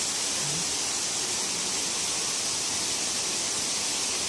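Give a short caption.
Running water in a garden cascade, a steady, even rush that does not change.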